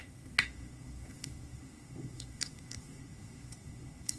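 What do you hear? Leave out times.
Scattered sharp clicks and taps of lipstick tubes being handled and their caps pulled off, about a dozen in all, with a faint steady hum underneath.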